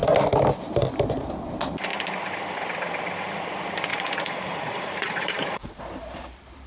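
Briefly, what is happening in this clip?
Irregular clicks and knocks from handling small objects, including a plastic toiletry bottle.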